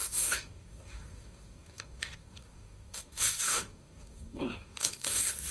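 A Panini sticker packet's wrapper being torn open by hand, in three short bursts of tearing: one at the start, one in the middle and one near the end.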